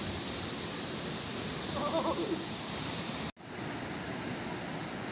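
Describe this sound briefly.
Waterfall pouring over rock ledges into a pool: a steady, dense rush of falling water.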